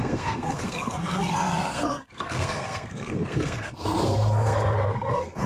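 JCB 3DX backhoe loader's diesel engine running under load as it drives and works its bucket, heard in short clips cut together, with abrupt breaks about every second and a half.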